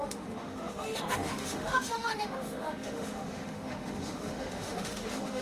Sectorul Buiucani, Chisinau, Moldova - Trolleybus ride
Taking a trolleybus from Strada Alba Iulia to Bulevardul Ștefan cel Mare in the center of Chișinău.
Chişinău, Moldova, 19 July 2015, ~21:00